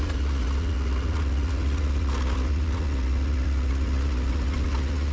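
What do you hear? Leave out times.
KTM 1290 Super Adventure R's V-twin engine running under changing throttle while riding a dirt track, its note shifting in pitch several times. Tyres roll over gravel and leaf litter, with scattered knocks of stones.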